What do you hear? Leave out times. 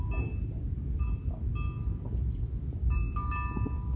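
Small metal bell clinking and ringing in short, irregular clusters, over a steady low background rumble.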